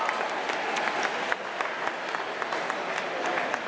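Crowd of spectators at a swim meet applauding, with many sharp claps and some voices, easing slightly about one and a half seconds in: applause at the finish of a relay race.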